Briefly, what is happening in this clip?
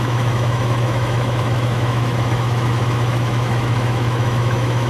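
Atlas 618 metal lathe running while a high-speed-steel tool bit plunges a snap ring groove inside a stainless steel housing.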